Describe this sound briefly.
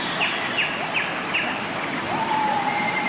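Tropical forest ambience.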